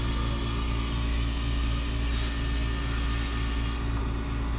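Hoshizaki commercial cube ice maker running in its harvest cycle, hot gas being sent through the evaporator to release the ice: a steady machine hum with a strong low drone and a pulsing low tone. A faint high hiss drops away near the end.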